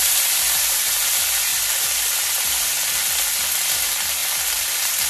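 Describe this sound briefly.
Hot oil sizzling steadily in a frying pan as peanuts, cashews, garlic, dried red chillies and freshly added curry leaves fry in a tempering.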